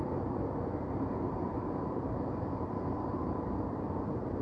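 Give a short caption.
Steady low hum of city traffic and urban noise, continuous and even, with no distinct events standing out.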